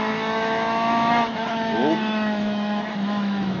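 Honda Integra rally car's engine, heard from inside the cabin, running at high revs at a nearly steady pitch, with a brief dip about one and a half seconds in.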